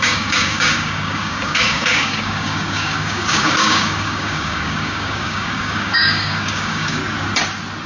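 Steel bracket knocking and clinking against a van's chassis rail as it is positioned and clamped with locking pliers: about ten sharp metallic clicks, with a short scrape about six seconds in and the loudest snap near the end. A steady low hum runs underneath.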